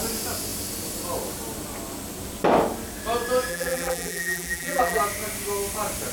at a tire shop, tires being replaced on several cars, sound of machines, air pumps, hydraulic ramp. mechanics making appointments with customers, chatting.